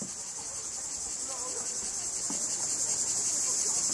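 Steady high-pitched chorus of cicadas in the riverside trees, growing slightly louder. A light knock comes just after the start and another about halfway through.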